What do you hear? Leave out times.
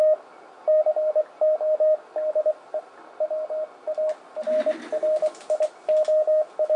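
Morse code (CW) signal received off the air on the 20-meter amateur band.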